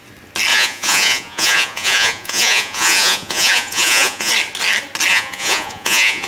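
Steel spoon scraping against a stainless mesh strainer, rubbing mango pulp through the sieve in steady back-and-forth strokes, about two to three a second, starting about half a second in.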